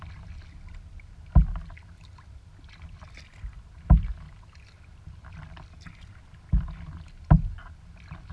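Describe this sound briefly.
Kayak paddle strokes.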